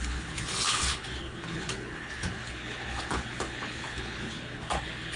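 Near-quiet room with a few faint, separate clicks. Near the end a brass doorknob is gripped and turned, and its latch clicks.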